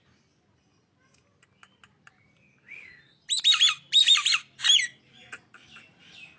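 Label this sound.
myna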